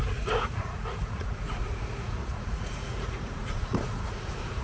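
A dog whimpering faintly a few times at the start, over a steady low rumble. A single sharp click about four seconds in.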